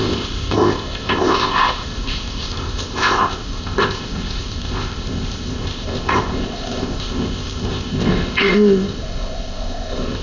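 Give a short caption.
Wooden spatula scraping and stirring sausage slices and anchovies in sambal in a frying pan.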